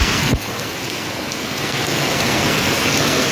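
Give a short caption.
Steady rain-like rush of water.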